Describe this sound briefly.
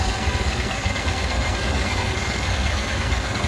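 Electric drain auger running steadily, its motor spinning the cable through a kitchen drain line clogged with grease.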